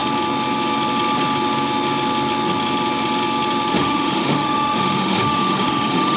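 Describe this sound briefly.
3D printer printing: its stepper motors whir and buzz in a busy, shifting pattern as the print head moves, over a steady hum with two held tones.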